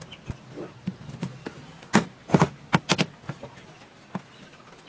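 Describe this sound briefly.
Pieces of wood knocking against one another and the bench as a small plywood cabinet door and its frame strips are handled.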